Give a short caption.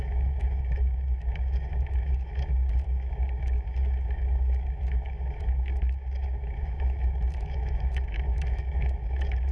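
A fatbike rolling uphill over packed snow, heard through a camera mounted on the bike: a steady low rumble of tyre and frame vibration with many small clicks and crunches.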